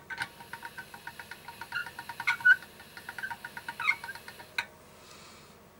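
Hand-cranked pasta machine rolling a sheet of polymer clay at thickness setting 1: the crank turns with a quick run of squeaky clicks, about five a second, with a few louder squeaks, stopping a little before 5 seconds in.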